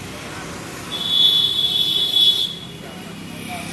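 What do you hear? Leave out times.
Outdoor street background of vehicle noise and indistinct voices.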